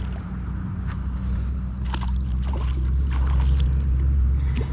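A hooked catfish splashing and thrashing at the water's surface as it is reeled in, in several irregular splashes over about two seconds midway, over a steady low rumble.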